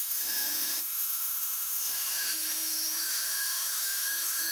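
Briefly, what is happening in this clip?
Sharp knocks and clicks of steel bars being handled on a wooden workbench.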